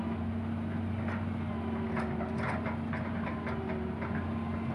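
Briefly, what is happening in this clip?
Hydraulic excavator running steadily, its hydraulics whining on and off as the boom and bucket move. Wooden knocks and cracks sound now and then as the bucket shoves logs into place.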